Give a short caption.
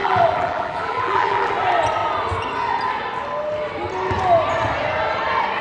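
Live basketball game sound in a gym: a busy blend of crowd and player voices with a basketball bouncing on the hardwood and scattered short impacts.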